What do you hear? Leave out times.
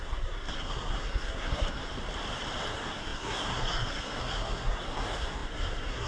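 Sea waves washing and splashing against breakwater rocks, with wind buffeting the microphone.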